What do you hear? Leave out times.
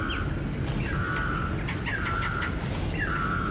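A bird calling.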